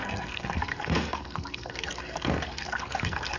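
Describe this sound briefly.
Freshly pressed pear juice running and dripping from a bottle-jack fruit press into its collecting tray: a steady trickle broken by irregular drips and splashes.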